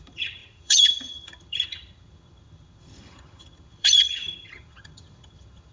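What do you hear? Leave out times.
Rosy-faced lovebirds calling.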